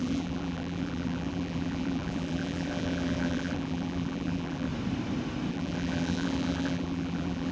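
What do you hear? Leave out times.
Mini-Polimat bench polishing machine running steadily.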